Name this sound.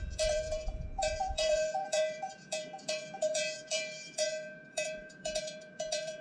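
cowbell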